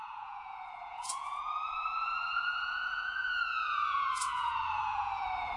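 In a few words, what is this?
siren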